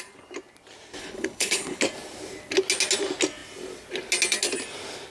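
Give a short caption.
Metal clicking and clanking of a Rabaconda manual motorcycle tire changer as its steel lever is worked and lifted off the wheel hub.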